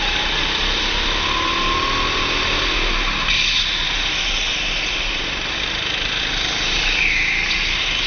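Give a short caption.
Go-kart engine running hard, its pitch rising and falling as the kart brakes and accelerates through corners, with tyres squealing at times.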